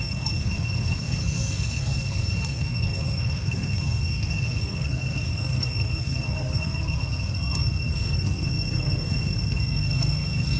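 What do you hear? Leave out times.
Outdoor ambience: a steady high insect drone over a low rumble.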